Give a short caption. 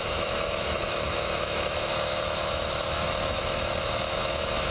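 KTM 990 Adventure's V-twin engine running under way.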